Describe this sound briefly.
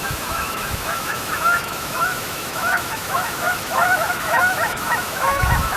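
A flock of geese honking across the lake, many short overlapping calls with no break.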